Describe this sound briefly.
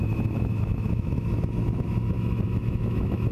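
Motorcycle engine running at steady road speed, heard from on the bike with constant wind and road rush.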